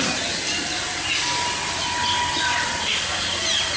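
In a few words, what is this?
bird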